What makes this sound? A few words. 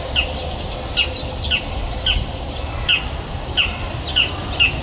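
bird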